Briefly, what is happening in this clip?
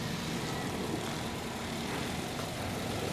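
2005 Toyota Corolla LE's 1.8-litre four-cylinder engine idling steadily.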